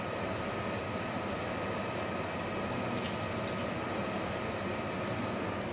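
Steady mechanical hum with a faint steady whine that drops out near the end.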